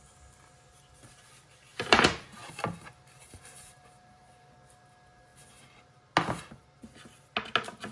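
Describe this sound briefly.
Cherry boards with rabbeted edges being handled and laid side by side on a wooden workbench: scattered wood-on-wood knocks and clacks as they are set down and pushed together.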